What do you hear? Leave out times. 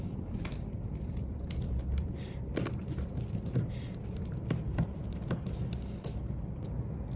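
A Babyliss Skeleton FX hair trimmer.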